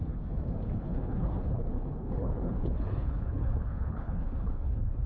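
Wind buffeting the microphone, a steady low rumble, with a few faint clicks scattered through it.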